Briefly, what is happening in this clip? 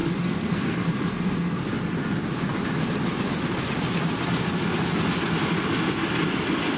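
Deutsche Bundesbahn class 64 2-6-2 steam tank locomotive working past with a passenger train.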